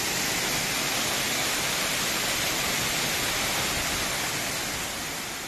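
Waterfall pouring down a rock face: a steady rush of falling water, fading out near the end.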